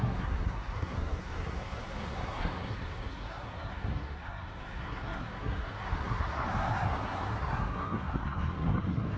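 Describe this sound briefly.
Wind buffeting the microphone of a camera moving along a street: a steady low rumble that swells and eases, with road traffic sounds mixed in.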